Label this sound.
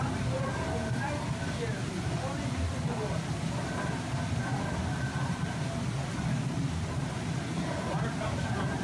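band saw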